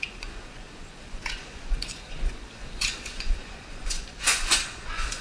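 A handful of short, sharp clicks and snaps scattered a second or so apart, with a louder pair about four and a half seconds in.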